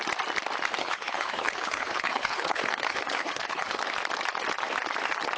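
A crowd applauding, a dense, steady patter of many hands clapping.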